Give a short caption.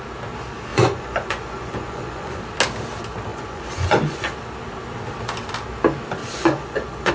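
Glue joint between a cello's top and its ribs cracking and popping apart as a thin blade is worked into the seam: scattered sharp cracks and clicks.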